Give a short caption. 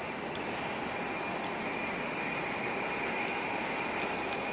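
Boeing 717's two Rolls-Royce BR715 turbofans running with a steady high whine.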